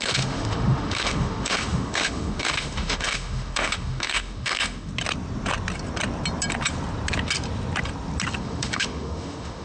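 A hand weeding tool scraping and chopping into dry soil and weed roots, with weeds being torn out, in quick strokes about three a second. The strokes stop about a second before the end.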